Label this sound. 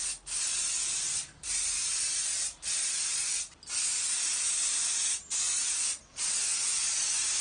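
spray can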